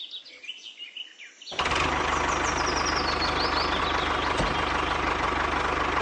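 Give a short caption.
Birds chirping.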